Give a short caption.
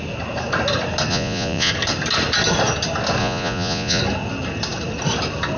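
Scattered clicks, taps and light metal knocks of hands and tools refitting the control board and its wire connectors into an inverter air conditioner's outdoor unit.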